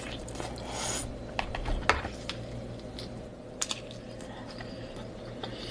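Close-miked eating sounds of a person biting and sucking meat from seafood crab legs: wet mouth noises with several sharp clicks and cracks, the loudest about two seconds in.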